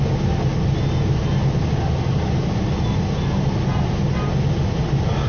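Steady low rumble of a city bus's engine and road noise, heard from inside the cabin.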